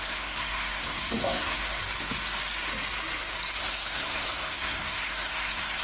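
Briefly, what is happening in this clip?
Pieces of seasoned red meat frying in hot oil in a deep nonstick pan: a steady sizzle.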